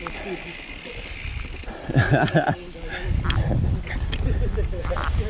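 Mountain bike rolling down rocky singletrack: a low rumble of tyres and wind on the helmet-camera mic, with a few sharp knocks and rattles from the bike over rocks, the rumble growing steadier over the last two seconds.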